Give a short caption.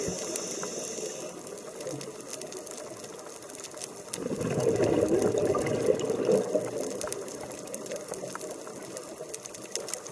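Scuba diver breathing through a regulator underwater.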